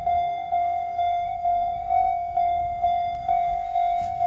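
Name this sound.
crossing bell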